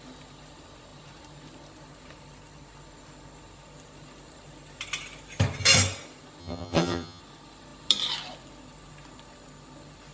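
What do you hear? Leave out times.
Broth boiling in a wok on a gas stove, a steady low background.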